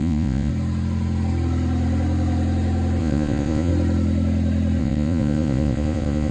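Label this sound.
car engine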